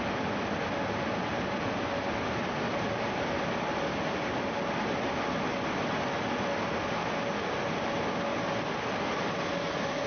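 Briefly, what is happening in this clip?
SJ Rc4 electric locomotive hauling a sleeper train into an underground station in a rock tunnel, with the steady rolling rumble of the locomotive and coaches.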